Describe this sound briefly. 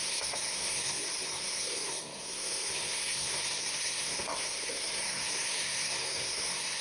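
Onion and tomato sizzling as they sauté in hot oil in a frying pan, with a spatula stirring and scraping, its scattered sharp clicks against the pan.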